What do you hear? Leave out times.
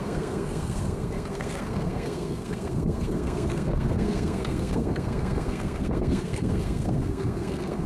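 Wind buffeting the microphone over the rush of water along the hull of a Venetian rowing boat under way with its crew rowing.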